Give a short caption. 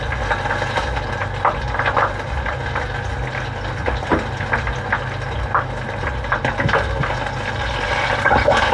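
Karaage (Japanese fried chicken) deep-frying in hot oil.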